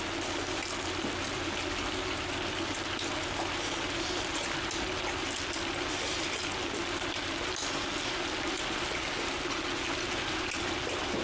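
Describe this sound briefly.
Large pot of beef rib soup (galbitang) simmering on the heat, giving a steady bubbling hiss with scattered small clicks and pops.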